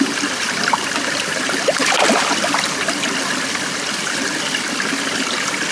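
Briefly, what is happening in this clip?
Garden fish pond: a steady trickle of running water.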